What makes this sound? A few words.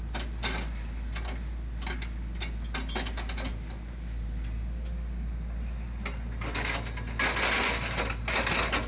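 excavator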